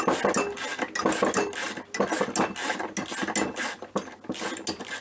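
Ratchet wrench clicking quickly and irregularly with metallic clinks as a cylinder stud is turned into an MBK Booster scooter's aluminium crankcase. The stud does not tighten because the crankcase thread is stripped.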